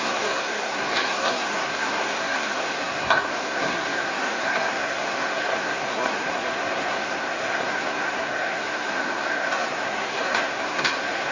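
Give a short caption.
Chicken stir-frying in a steel wok over a gas flame: a steady sizzling hiss, with a metal ladle stirring and now and then knocking sharply against the wok, several times.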